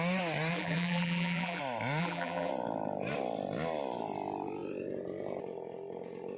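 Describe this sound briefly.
Maximus 57cc two-stroke chainsaw cutting through a log.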